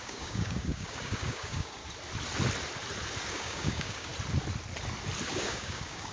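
Wind gusting against the microphone over small waves breaking and lapping at the water's edge, rising and falling irregularly with several brief surges.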